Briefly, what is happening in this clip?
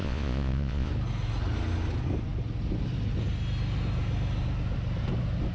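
Off-road rock buggy's engine running and revving up and down unevenly, with scattered knocks and clunks throughout.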